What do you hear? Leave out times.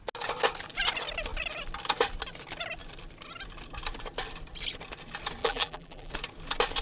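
Fabric rustling and crinkling as a camouflage cover is pulled over a portable grill and worked down around it, with scattered small clicks and knocks of handling.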